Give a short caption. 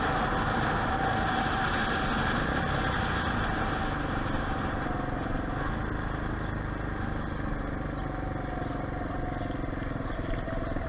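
Motorcycle engine running while riding. It eases off and goes quieter.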